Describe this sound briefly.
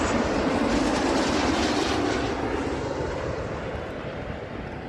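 Twin-engine widebody jet airliner passing low on landing approach with gear down.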